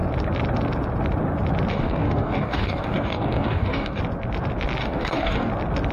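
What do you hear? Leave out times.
Wind rushing and buffeting over the microphone on a moving bicycle, with a steady rumble of tyres on the road underneath.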